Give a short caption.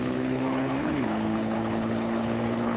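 Single-cylinder off-road engine accelerating through the gears.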